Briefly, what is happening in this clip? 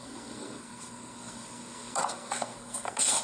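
Vacuum cleaner running, a steady rushing hiss with a thin high whine, sucking air through a hose to drive a wooden model steam engine.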